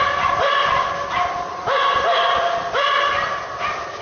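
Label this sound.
dog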